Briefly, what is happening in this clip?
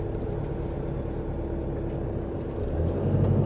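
Camper van's engine running at low speed, heard from inside the cab, with a steady hum.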